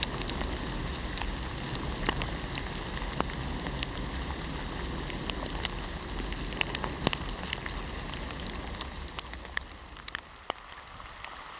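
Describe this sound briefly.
Steady rain, with many sharp ticks of raindrops striking close to the microphone.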